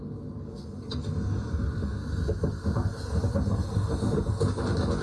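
Road noise from inside a moving vehicle at highway speed: a steady low rumble with wind rushing over the phone's microphone, growing louder about half a second in.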